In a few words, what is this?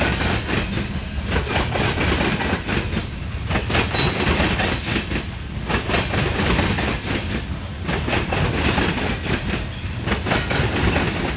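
train wheels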